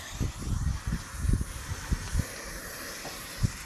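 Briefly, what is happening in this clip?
Outdoor wind noise on the microphone: a steady hiss with irregular low buffeting thumps.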